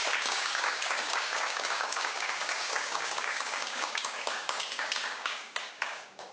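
Audience applauding at the end of a talk, thinning out and fading near the end.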